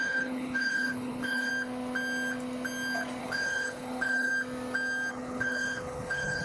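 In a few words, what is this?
hook-lift arm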